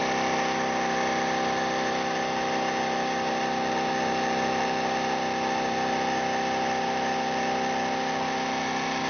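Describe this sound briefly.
Homemade iron-core axial flux pulse motor running at a steady speed: a constant mechanical whine made of several steady tones over a whirring hiss, with no change in speed or pitch.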